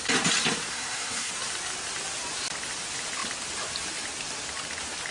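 Cooking oil pouring in a thin stream from a plastic bottle onto chopped onions in a large aluminium pot, a soft steady patter. Near the start there is a brief loud burst of handling noise.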